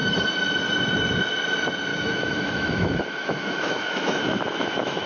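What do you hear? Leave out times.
Melbourne Metro X'Trapolis electric suburban trains moving through a station.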